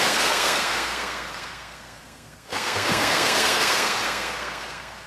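Two waves breaking and washing out, one right at the start and another about three seconds in, each a rushing hiss that fades away over a couple of seconds.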